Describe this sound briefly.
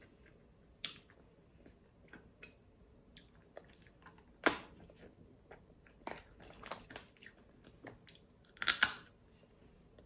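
Steamed blue crab shells cracked and snapped apart by hand, with sharp, scattered cracks and quieter chewing between them.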